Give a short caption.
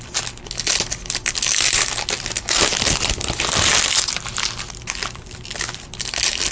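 Panini NBA Hoops trading-card pack wrappers being torn open and crinkled by hand, in irregular bursts of rustling crinkle one after another.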